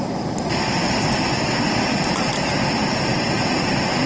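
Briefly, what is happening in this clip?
Firewood burning in a folding fire pit: a steady rushing noise with scattered sharp pops and crackles.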